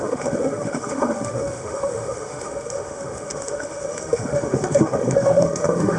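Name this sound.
scuba bubbles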